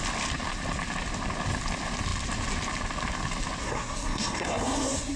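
Steady sizzling hiss of food cooking, with two sharp knocks about four seconds in.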